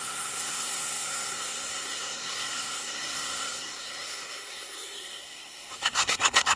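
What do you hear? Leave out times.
Angle grinder running with its disc against the steel bit of a Keen Kutter axe head, its motor tone wavering slightly.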